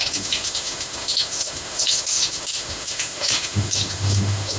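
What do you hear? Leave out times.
Beef burger patties sizzling in fat in a frying pan, a steady hiss with frequent crackles and pops. A low hum comes and goes a few times.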